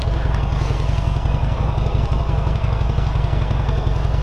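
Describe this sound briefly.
Harley-Davidson Sportster's air-cooled V-twin engine running under way.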